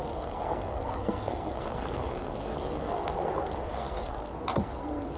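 Soil being tipped from a plastic bucket into a wooden raised bed, a soft steady rustle with two knocks, a light one about a second in and a louder one near the end.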